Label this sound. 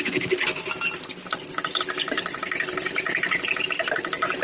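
sink sprayer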